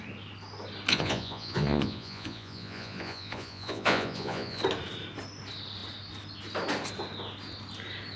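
A handful of separate small clicks and knocks of screws and a screwdriver as a throttle position sensor is screwed onto a throttle body. Birds chirp faintly behind them.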